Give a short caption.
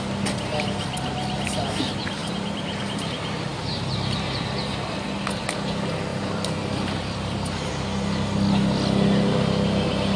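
Outdoor background noise: a steady low hum with faint distant voices.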